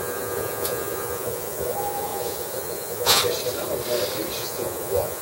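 Plastic Gundam model kit parts clicking together as they are pressed into place: a soft click about half a second in, a sharp snap about three seconds in that is the loudest sound, and another click near the end.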